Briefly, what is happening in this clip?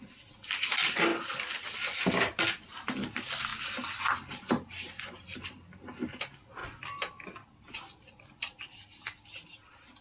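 Small paper slips rustling and crinkling as they are folded by hand, with light clicks and knocks on plates and the table.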